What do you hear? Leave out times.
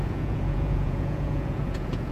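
Semi-truck tractor's diesel engine heard from inside the cab as the truck rolls slowly across a yard.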